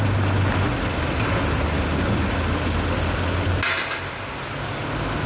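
Street sound with a motor vehicle's engine running as a low steady hum over a haze of outdoor noise, and a single sharp click about three and a half seconds in.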